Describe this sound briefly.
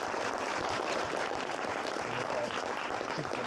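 Audience applauding.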